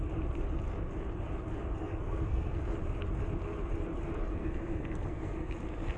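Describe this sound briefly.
Wind buffeting the microphone over the rumble of a retro Norco Bush Pilot mountain bike rolling along a trail, with a few sharp knocks from bumps.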